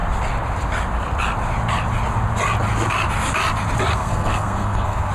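A dog making a quick run of short sounds while at play, densest and loudest about three seconds in, over a steady low rumble.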